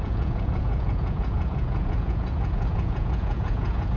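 Old Minneapolis-Moline farm tractor engines idling close by, a steady low-pitched run with evenly spaced firing pulses.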